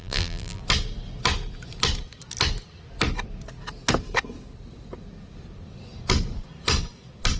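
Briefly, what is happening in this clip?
Steel wood chisel being struck repeatedly, cutting into timber.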